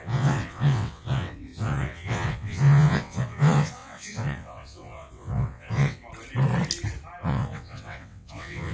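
Small dog growling in short repeated bursts, about two a second, while biting and tugging at an object held in a hand.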